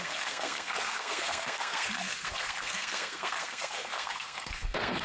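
Rain runoff flowing in a shallow sheet down a flooded lane, a steady hiss of moving water. There is a short low thump near the end.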